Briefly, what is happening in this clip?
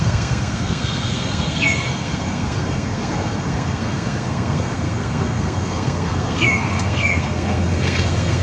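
Outdoor ambience: a steady low rumble.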